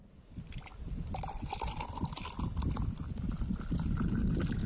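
Milky sharbat being poured in a thin stream into a tall drinking glass, a continuous splashing trickle that builds up about a second in.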